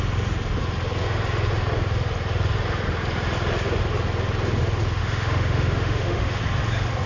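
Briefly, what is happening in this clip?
Vehicle engine running steadily at low speed, a constant low hum.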